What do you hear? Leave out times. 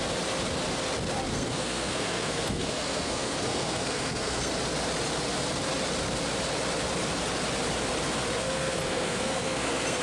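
Mark VII ChoiceWash XT automatic car wash running over a car: a steady rush of spraying water with a steady machine hum underneath.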